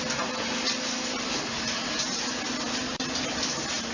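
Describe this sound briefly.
Machinery on a longline fishing boat's working deck runs with a steady hum, under a constant wash of noise and frequent metallic clatters and knocks.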